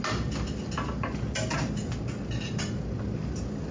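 A few light knocks and clinks of kitchen items being picked up and handled at a counter, the sharpest about a quarter second in, over a low room hum.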